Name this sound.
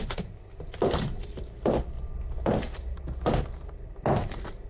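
footsteps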